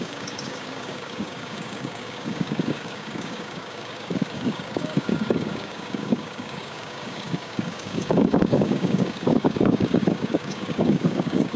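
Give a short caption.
Forklift engine idling steadily.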